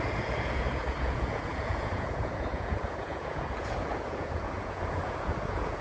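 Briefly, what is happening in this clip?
Distant Boeing C-17 Globemaster III taxiing on its four turbofan jet engines: a steady low rumble and rush with a faint high whine.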